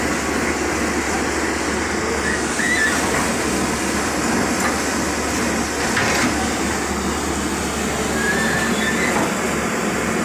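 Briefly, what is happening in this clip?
Caterpillar crawler excavator running close by: a loud, steady diesel engine drone.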